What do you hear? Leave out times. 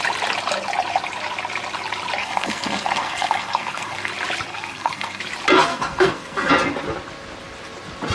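A stream of running water splashes into a plastic bowl of rice while hands rub the grains to wash them, and the cloudy rinse water is poured off over the rim.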